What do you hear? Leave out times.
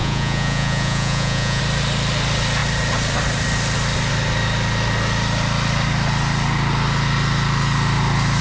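An engine runs steadily with a hiss over it.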